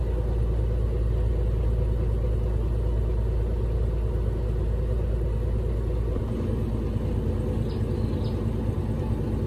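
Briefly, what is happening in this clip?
Small riverboat engine running steadily at low revs: a continuous low rumble with a steady hum.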